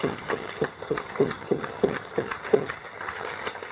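Small audience applauding, with a few louder individual claps standing out at about three a second.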